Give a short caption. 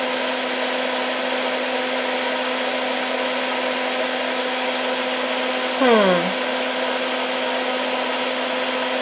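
Steady hum of a Hakko soldering smoke absorber's fan.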